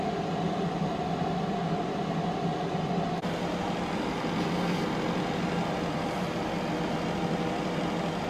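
Power XL air fryer running: the steady whir and hum of its fan blowing hot air while it cooks.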